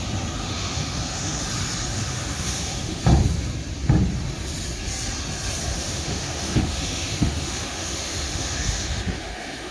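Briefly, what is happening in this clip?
Steam locomotive hissing steam steadily.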